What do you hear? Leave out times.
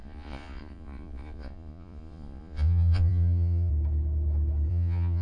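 Corvette C8 Stingray's V8 idling, heard inside the cabin as a steady low hum, with light clicks and taps.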